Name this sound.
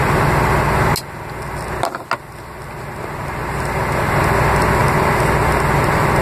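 idling engine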